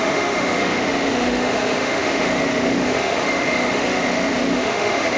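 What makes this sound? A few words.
generator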